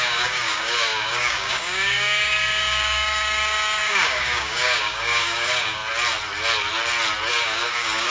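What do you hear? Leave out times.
Cordless Dremel rotary tool running with its bit grinding inside the cut centre hole of a Morgan silver dollar, cleaning flaws off the cut edge so the ring won't split or crack later.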